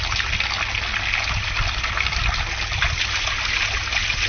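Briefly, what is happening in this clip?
Water running from a pipe spout into a stone basin and splashing over hands rinsing tomatoes in the stream: a steady pouring hiss.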